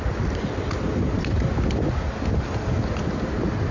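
Wind buffeting the phone's microphone, an uneven low rumble, with a few faint clicks about one and a half seconds in.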